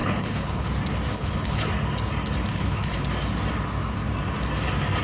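Pen writing on paper: short scratching strokes and light taps as figures are written, over a steady low background hum.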